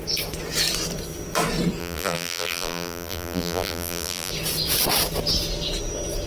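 Long metal spoon stirring thick chocolate rice porridge (champorado) in an aluminium pot, giving several short scrapes against the pot, over a faint steady hum.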